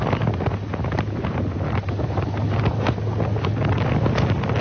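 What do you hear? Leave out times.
Wind buffeting the microphone of a camera riding in a moving vehicle, in uneven gusts.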